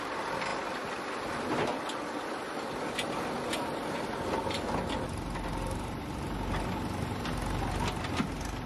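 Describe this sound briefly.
Diesel farm tractors running while pulling trolleys loaded with earth, with a JCB backhoe loader's engine working alongside.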